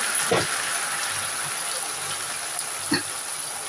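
Spaghetti stir-fry with prawns and vegetables sizzling gently in a frying pan, a steady soft hiss. Two short sounds stand out, the louder about half a second in and a fainter one about three seconds in.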